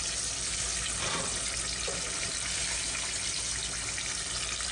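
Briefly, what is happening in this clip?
Breaded chicken tenders deep-frying in a pot of hot oil, a steady sizzling hiss.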